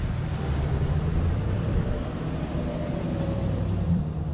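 Chevrolet Silverado 2500HD pickup truck engine running steadily at low speed close by as the truck pulls a round hay bale.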